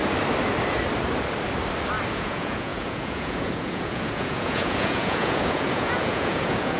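Steady wash of surf and wind, with faint distant voices of people on the beach.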